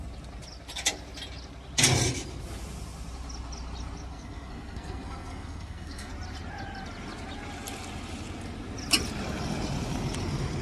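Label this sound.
excavator engine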